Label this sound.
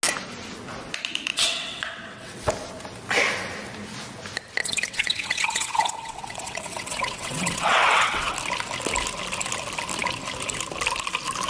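water pouring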